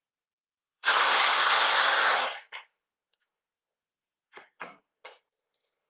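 A power tool runs in one loud burst of about a second and a half, then stops. A few seconds later come three short snips of wire being cut with hand cutters.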